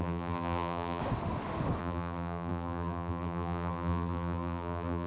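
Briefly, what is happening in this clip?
Sea surf washing and breaking, with wind buffeting the microphone.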